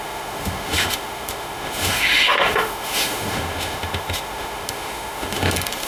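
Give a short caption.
Hands handling a replacement iPhone screen assembly and its small metal parts on a desk: scattered light knocks and clicks.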